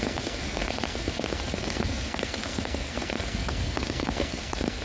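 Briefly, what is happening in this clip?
Steady rain falling, with many separate drops striking and splashing on surfaces in a dense, irregular stream of small taps.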